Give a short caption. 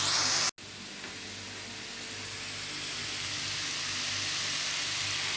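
Grated carrots frying and sizzling in a nonstick pot while a wooden spatula stirs them, with repeated short scrapes and knocks against the pan. The sizzle turns louder abruptly and later drops back a few times.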